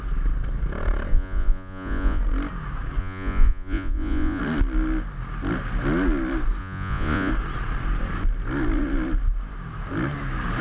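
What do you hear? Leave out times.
Motocross bike engine heard from a camera mounted on the bike, its revs rising and falling over and over as it is ridden hard around a dirt track, over a constant deep wind rumble on the microphone.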